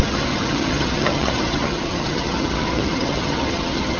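Steady low rumble with an even rushing hiss and a faint steady hum, the machine-and-water noise of a fishing boat running at sea.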